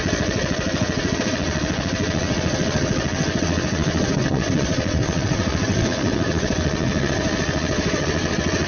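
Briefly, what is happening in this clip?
A motorcycle engine running steadily while riding.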